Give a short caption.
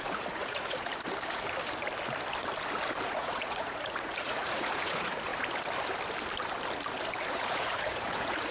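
Shallow river running over a riffle, a steady rush of water.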